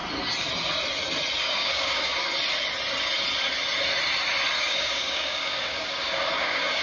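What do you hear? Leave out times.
Metal-cutting torch hissing steadily as it cuts through steel.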